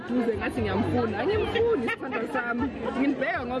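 Women talking: conversational chatter with no other clear sound.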